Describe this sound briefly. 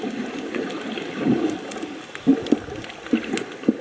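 Underwater sound from a submerged camera: low, irregular gurgling and bubbling of moving water, with two very brief dropouts.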